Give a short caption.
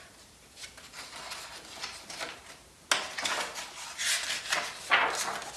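A page of a hardcover picture book being turned by hand: faint paper rustling.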